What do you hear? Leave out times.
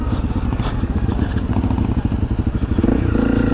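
Honda CRF250 single-cylinder trail bike engine running under way, its revs rising and falling with the throttle and gear changes.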